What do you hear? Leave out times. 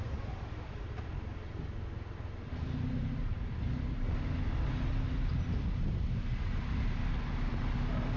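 A vehicle's engine running as it drives along at low speed, over a steady rushing road and wind noise.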